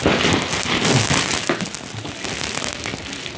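Plastic bubble wrap crinkling and crackling as it is handled and pulled from a cardboard box, in irregular bursts of small clicks, loudest about half a second in.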